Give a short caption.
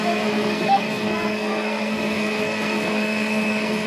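Philips countertop blender motor running steadily, blending a liquid chocolate pudding mix.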